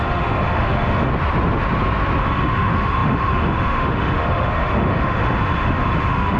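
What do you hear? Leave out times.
Riding an electric scooter at speed: wind rushing over the camera's microphone and road noise, with a steady high whine running underneath.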